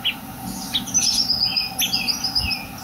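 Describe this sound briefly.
Recorded birdsong played from an iPad's speaker.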